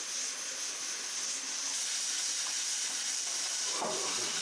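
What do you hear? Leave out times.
Food frying in a pan with a sizzle that grows steadily.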